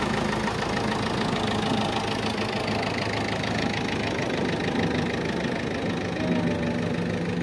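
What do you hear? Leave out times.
David Brown 990 four-cylinder diesel engine on a cold start.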